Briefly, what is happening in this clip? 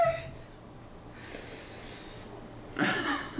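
A person coughing several times, with short sharp bursts and hard breaths in between. The coughing comes from a throat burned by ghost pepper candy.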